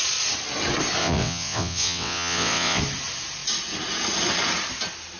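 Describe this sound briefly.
Loose wheat grain hissing and rustling as it is scraped and pushed across a heap with a long-handled scraper, with a few sharp knocks from the tool.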